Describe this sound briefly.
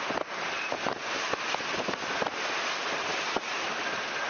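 Hurricane wind and rain.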